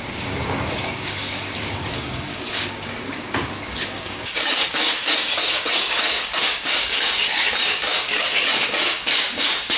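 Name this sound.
scraping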